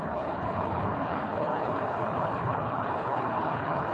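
A Sheffield Supertram tram running past close by on its street track, a loud, steady noise of the passing tram.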